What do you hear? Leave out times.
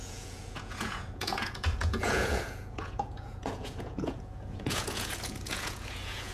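Metal forks and spoons clinking as they are gathered up from a wooden table, with knocks of plastic cups being moved and the rustle and crumple of paper and plastic cake wrappings.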